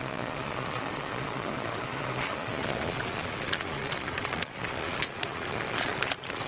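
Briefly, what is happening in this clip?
Jjamppong, a spicy seafood noodle soup, boiling hard in a pot on a camp gas burner: a steady bubbling hiss.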